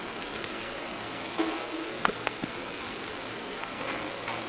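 Pet fancy rat nibbling a small treat: a few faint scattered clicks, clustered about one and a half seconds in, over a steady low hiss.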